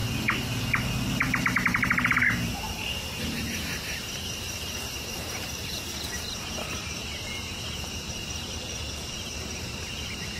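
A series of sharp chirps: three spaced ones, then a fast run of about a dozen that speeds up and stops about two and a half seconds in. Under it is a steady, faint, high-pitched night insect chorus.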